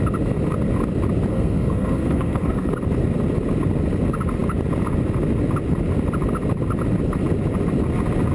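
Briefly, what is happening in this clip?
Motorcycle riding along: loud, steady wind rush and engine noise.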